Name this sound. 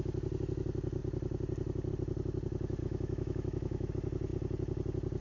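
motorcycle engine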